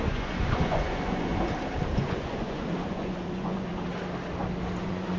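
Wind buffeting the microphone over water lapping against a small boat's hull, with low rumbling gusts early on. About two and a half seconds in, a steady low hum starts and holds to the end.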